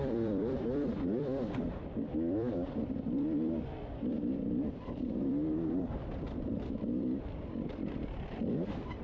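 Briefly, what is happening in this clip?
Enduro dirt bike engine heard from the rider's position, revving up and easing off over and over as it is ridden along a rough trail, its pitch rising and falling with the throttle.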